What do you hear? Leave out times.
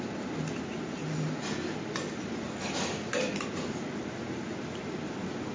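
Cutlery clinking against a thali plate during a meal: a handful of scattered sharp clinks.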